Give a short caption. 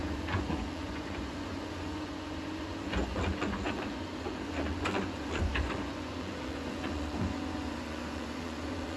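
Doosan hydraulic excavator's diesel engine running steadily under working load, with a dozen or so short, sharp knocks and clanks scattered through it.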